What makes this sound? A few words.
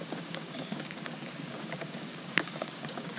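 rain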